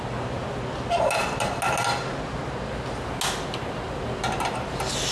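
Kitchen pans and utensils handled at a countertop burner: a few light clinks and clicks, one sharper click about halfway through, and a brief soft hiss near the end.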